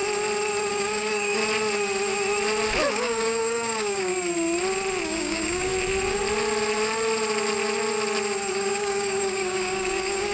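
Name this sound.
quadcopter drone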